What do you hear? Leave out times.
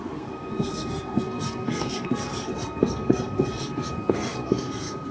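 Marker pen writing on a whiteboard.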